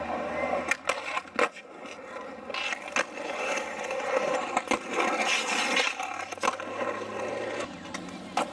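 Skateboard wheels rolling over a concrete skatepark surface in a steady rough rumble, with several sharp clacks spread through it.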